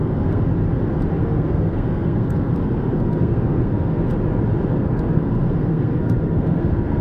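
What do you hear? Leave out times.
A car driving on the road.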